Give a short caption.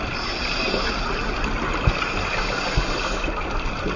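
Underwater sound of scuba divers breathing through their regulators.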